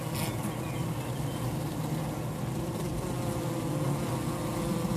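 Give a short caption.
Honey bee colony humming, heard from a microphone inside the hive among the comb: a steady low drone with a few faint scattered clicks.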